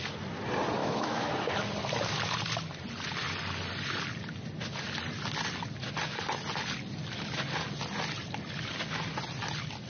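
Hands squeezing and crumbling a gritty lump of wet concrete in a tub of water: water sloshing and dribbling, with a steady gritty crackle and a few sharper cracks.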